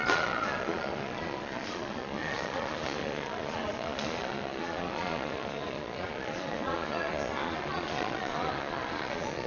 Civic Center / Little Tokyo, Los Angeles, Kalifornien, USA - LA - union station, big hall
LA - union station, big hall; passengers and customers passing by, announcements;
CA, USA, 24 January 2014